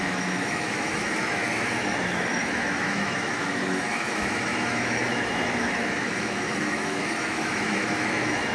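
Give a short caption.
Vacuum cleaner running steadily, a continuous rush of air with a faint steady motor hum underneath.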